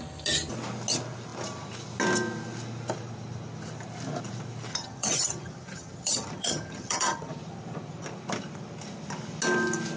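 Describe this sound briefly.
Spatula stirring and tossing vegetables in a wok.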